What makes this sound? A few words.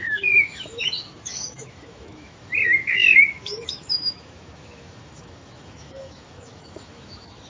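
crow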